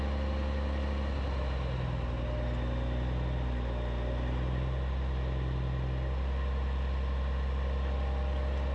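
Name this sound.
truck engine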